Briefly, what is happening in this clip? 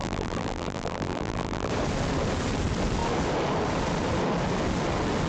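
Steady, dense racing noise of radio-controlled 4WD off-road buggies running round a dirt track in a large hall, their motors and tyres blending with the background crowd noise.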